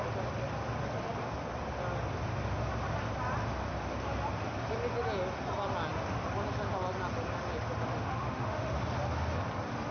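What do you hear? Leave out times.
Busy street ambience: a steady wash of road traffic with indistinct voices of people talking nearby.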